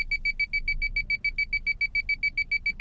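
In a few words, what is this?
parking sensor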